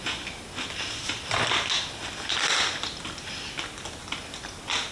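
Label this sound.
chewing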